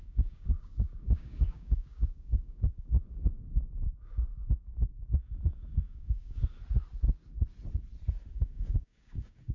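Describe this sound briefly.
Heartbeat sound.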